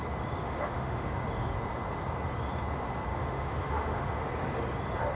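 Distant city traffic hum heard from a hillside at night: a steady low rumble. A faint high chirp repeats about once a second over it.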